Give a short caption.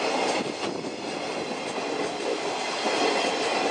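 Long freight train of loaded container flatcars rolling past.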